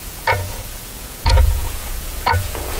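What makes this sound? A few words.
clock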